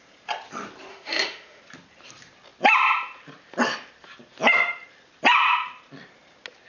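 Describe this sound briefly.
Dog barking: a few softer barks.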